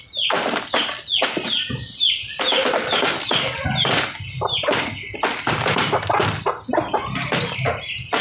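Backyard chickens clucking, with a run of short falling calls in the first few seconds, over many quick sharp taps of beaks pecking at the concrete ground and the cardboard box.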